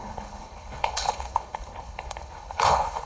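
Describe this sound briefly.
Screwdriver turning the faceplate screws of a UK double wall socket, with small irregular clicks and scrapes of metal and plastic.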